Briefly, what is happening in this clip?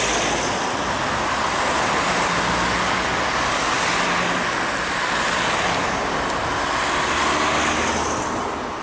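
Steady road traffic: cars and their tyres passing, with no crossing bell.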